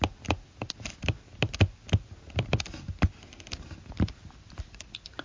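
Stylus tapping and scratching on a tablet screen as a heading is handwritten: a string of short, irregular clicks.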